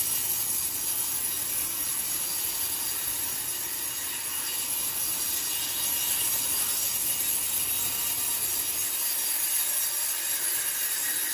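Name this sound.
band saw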